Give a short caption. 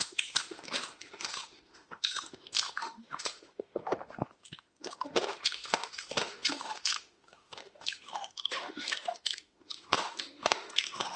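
Chewing and biting of crunchy food, with many sharp crackling bites in irregular runs and short pauses.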